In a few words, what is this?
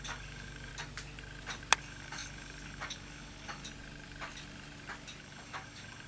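clock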